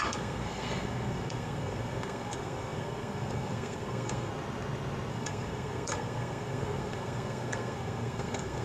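Sparse small clicks and taps of small parts being handled at a 3D-printed plastic headset hinge as a metal hinge pin is worked in. A short rattle of clicks just under half a second in is the loudest, with a sharp single click about halfway, over a steady low hum.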